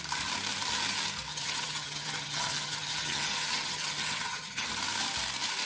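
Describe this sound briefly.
Glass marbles clattering and clinking as they tumble out of a Bruder toy cement mixer's plastic drum, slide down its chute and pile into a plastic toy pickup's bed: a continuous dense rattle of many small clicks.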